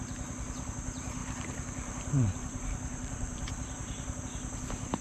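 Steady high-pitched chorus of insects droning without a break. A short voice-like sound comes in about two seconds in and again just before the end.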